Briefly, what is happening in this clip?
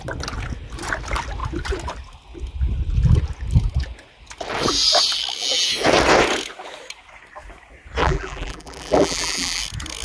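Shimano spinning reel being worked: irregular clicks and mechanical rattling from the reel.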